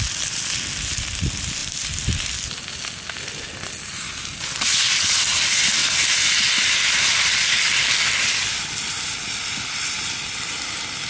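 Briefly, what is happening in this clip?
Tomahawk ribeye steaks sizzling steadily on a hot stone slab over a wood fire. The hiss steps abruptly louder and softer several times.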